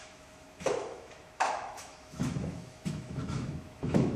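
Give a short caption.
Steel taping knife scraping joint compound off a mud pan and swiping it along drywall joints.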